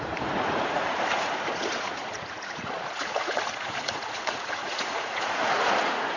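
Water washing and splashing, a steady rush that swells about half a second in, with irregular sharp clicks and taps through the middle.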